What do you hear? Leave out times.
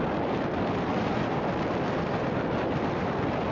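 Wind blowing across the microphone: a steady, loud rush of noise with no breaks.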